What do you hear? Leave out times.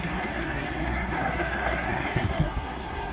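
Slow diesel-hauled train running away from the listener on a curve.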